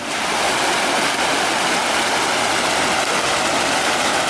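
Small stream tumbling over rocks: a steady rush of water that swells up within the first second and then holds even.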